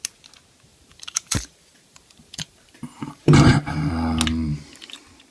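Small metallic clicks and clinks as lock picks and steel discus padlocks are handled, with a sharp click about a second in. Then comes a louder low drone lasting about a second and a half.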